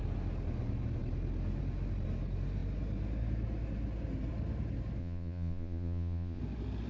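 Diesel engine running steadily at an even pitch, with no revving.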